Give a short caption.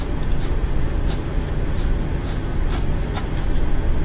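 Ballpoint pen tip working on paper, a faint steady run of light ticks and scratches as it shades a drawing with small repeated strokes.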